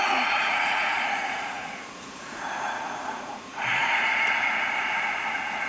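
A person breathing audibly in long, noisy breaths, about three of them, with short pauses between.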